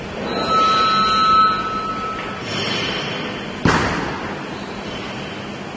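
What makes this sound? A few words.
thud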